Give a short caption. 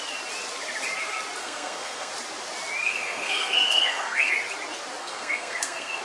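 Short high chirping calls, rising and falling in pitch, coming in small clusters over a steady outdoor hiss of forest ambience.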